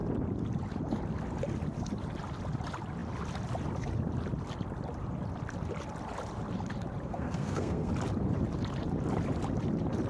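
Wind buffeting the microphone as a steady low rumble, with irregular small splashes of paddle strokes and choppy water lapping against a kayak's hull.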